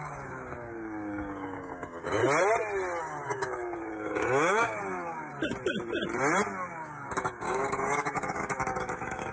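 Ski-Doo Summit snowmobile engine being revved in short blips, the pitch rising and falling: two strong revs about two and a half and four and a half seconds in, a few smaller ones after, then it settles into steady running.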